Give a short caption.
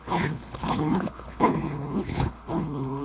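A Belgian Malinois puppy growling in play while tugging on a cloth: a run of five or six short growls, one after another with brief gaps.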